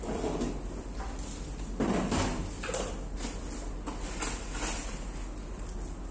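Floor panels of an inflatable boat being handled and fitted: a series of knocks and scrapes, the loudest about two seconds in.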